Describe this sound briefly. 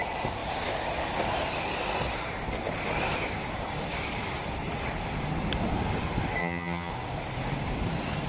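1/8-scale electric RC off-road buggies racing round a dirt track: a steady whir of motors, drivetrains and tyres, with now and then a rising whine as a car accelerates.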